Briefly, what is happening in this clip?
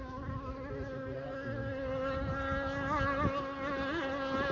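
Radio-controlled racing hydroplane model boat's two-stroke engine buzzing at high revs.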